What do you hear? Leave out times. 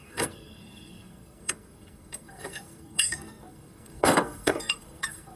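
Irregular metal clanks and knocks as a steel log-handling tool is moved about and set down in the steel bed of a utility vehicle, with a few loud clanks and several short bird calls.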